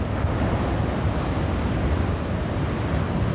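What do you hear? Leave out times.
Ocean surf breaking and washing up onto a sandy beach.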